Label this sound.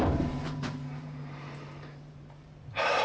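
door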